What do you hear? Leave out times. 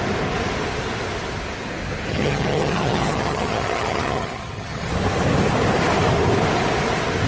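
Small sea waves breaking and washing up a sandy beach.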